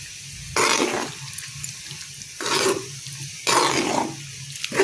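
Spoon stirring a thick chicken curry in the pan: four separate strokes through the gravy, spaced unevenly.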